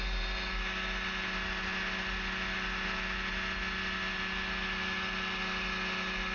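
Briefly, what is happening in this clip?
A powered parachute's Rotax engine and propeller run steadily in flight.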